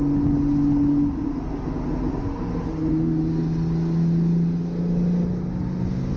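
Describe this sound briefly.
1978 Datsun 280Z's straight-six engine and exhaust running under cruising load.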